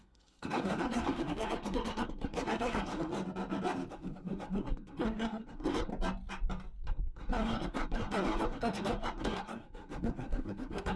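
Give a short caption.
Small hand file rasping back and forth in a freshly drilled 20 mm hole in the van's sheet-metal roof, deburring the raw edge.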